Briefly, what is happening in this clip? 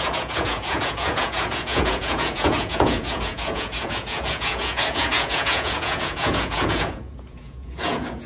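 Hand block sanding of thin body filler on a car body panel: quick, even back-and-forth rasping strokes of sandpaper.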